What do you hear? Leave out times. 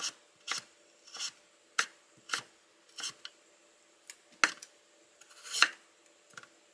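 Chef's knife cutting a young green squash on a wooden cutting board.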